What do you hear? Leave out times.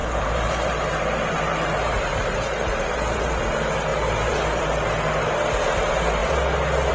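Crop threshing machine running steadily under load while harvested plants are fed in, a continuous loud mechanical drone with a low hum and the rushing noise of chaff being blown out.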